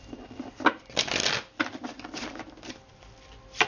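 Tarot cards being shuffled and handled, with a papery swish of the deck about a second in and sharp card taps a little before it and near the end.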